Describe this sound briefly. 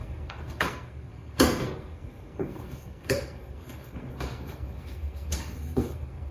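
Cardboard box knocking, rustling and scraping on a vinyl floor as kittens bat at it and push it around: about ten irregular knocks.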